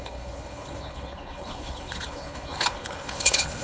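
Small clicks and rattles of hand wiring work, wires being twisted together under wire nuts, with a few sharp clicks near the end, over a steady low hum.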